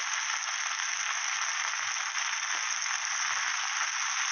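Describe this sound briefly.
Aged kimchi and fish cake sizzling steadily in hot oil in a frying pan, a continuous even hiss.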